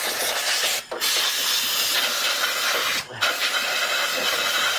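Compressed-air blow gun hissing in three long blasts with short breaks about one and three seconds in, blowing dirt out of a lawn mower's gearbox pivot.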